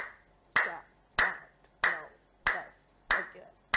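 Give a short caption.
Steady hand clapping.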